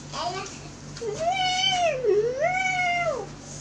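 A child imitating a cat: two long meows, each rising and then falling in pitch.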